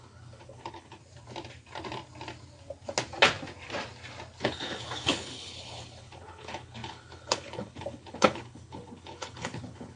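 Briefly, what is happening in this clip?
A cat scratching, pawing and rustling at a cardboard carton as it climbs into it: irregular small scratches and taps, with a few sharper knocks.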